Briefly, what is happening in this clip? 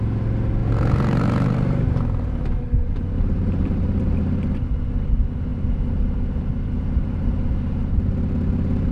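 Harley-Davidson Sport Glide's Milwaukee-Eight 107 V-twin engine running under way, its note rising and falling with the throttle.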